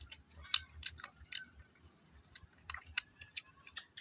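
Eating sounds: scattered sharp clicks and mouth smacks as a piece of chicken is chewed and pulled apart by hand, loudest about a second in and again near three seconds. A steady high-pitched hum runs behind them.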